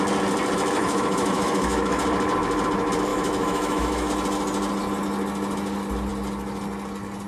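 Benchtop drill press running, its bit drilling through a wooden fence: a steady hum that starts abruptly and slowly grows fainter.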